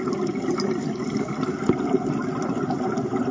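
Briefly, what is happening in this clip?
Scuba divers' exhaled regulator bubbles gurgling and rumbling underwater, a dense steady bubbling with scattered sharp clicks.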